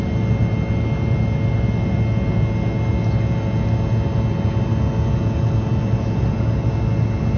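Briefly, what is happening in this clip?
Airliner cabin noise during the climb after takeoff: the jet engines and rushing air make a steady drone with a strong low hum.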